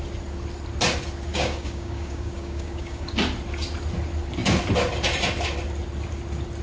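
A few sharp knocks and clacks, spaced a second or two apart with a quick pair near the middle, over a steady low machine hum.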